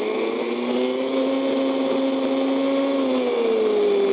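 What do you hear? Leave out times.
1973 BMW R75/5's air-cooled 750 cc flat-twin engine running under way, with wind rush. The engine note rises and sags slowly with the throttle.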